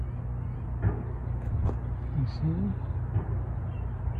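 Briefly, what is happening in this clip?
A steady low hum with a few sharp clicks and knocks scattered through it, and faint high chirps like birds.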